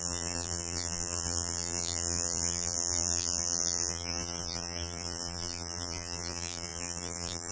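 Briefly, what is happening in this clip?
Kaempfer cicada (niiniizemi) singing: a steady, high-pitched, shrill buzz without a break.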